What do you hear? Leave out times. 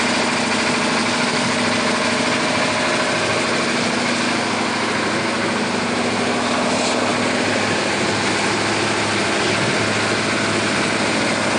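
Apple grading machine running with a steady mechanical hum from its drive motor and moving belts and rollers.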